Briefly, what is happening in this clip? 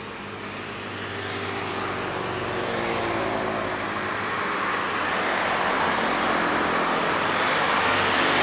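Motor engines droning, swelling and fading several times as they pass.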